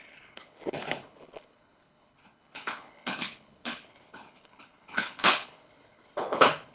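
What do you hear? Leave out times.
Irregular short bursts of rustling and crackling, a dozen or so, with near-quiet gaps between them.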